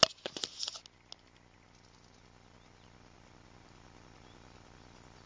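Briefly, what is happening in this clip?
Hands handling a small freshly caught fish close to the microphone.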